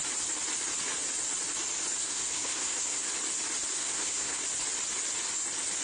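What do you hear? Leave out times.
ORPAT mixer grinder running at full speed, its motor a steady high whir with a hissing rattle as dry cinnamon bark is ground to powder in the large stainless-steel jar.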